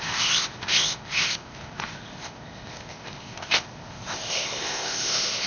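Hands rubbing a sticky plastic silk-screen stencil against a fluffy microfiber towel and peeling it back off, a series of brushing, crinkling rubs with a sharp click about three and a half seconds in and a longer rub near the end.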